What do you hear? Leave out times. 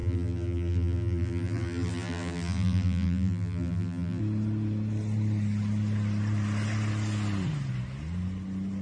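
Watercraft engine running at a steady cruising speed, its pitch stepping slightly a few times.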